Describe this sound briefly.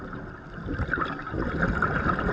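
Scuba regulator exhaust heard underwater.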